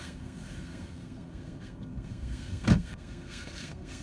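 Low, steady rumble of a car running, heard from inside the cabin, with one short knock about three seconds in.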